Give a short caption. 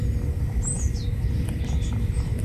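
Outdoor ambience: a steady low rumble with birds chirping in short, scattered calls throughout.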